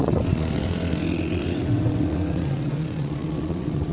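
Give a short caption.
Motorcycle engine running while riding.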